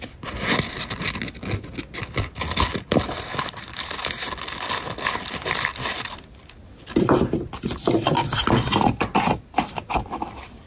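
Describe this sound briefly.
Tissue paper crinkling and rustling as it is packed into a plastic L.O.L. Surprise! capsule ball, in irregular bursts broken by a few dead-silent gaps, with sharp plastic clicks as the ball halves are pressed shut.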